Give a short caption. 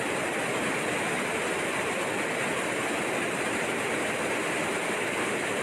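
Steady, unbroken rushing noise that stays the same throughout.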